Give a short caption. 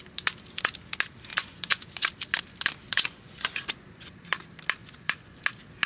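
Batoning firewood: a wooden baton striking the back of a knife blade driven into a split of wood.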